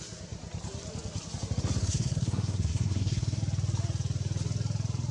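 A small engine running, a steady low pulsing that grows louder about one and a half seconds in and holds.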